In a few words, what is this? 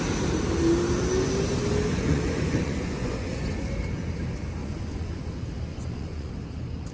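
train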